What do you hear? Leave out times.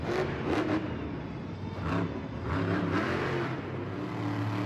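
El Toro Loco monster truck's supercharged V8 engine revving hard and easing off again and again as the truck jumps and drives across the dirt track.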